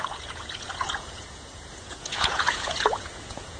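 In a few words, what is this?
water splashing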